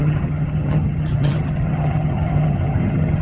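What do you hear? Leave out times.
Inside a Pesa Dart ED161 electric multiple unit running at speed: a steady rumble of wheels on rail.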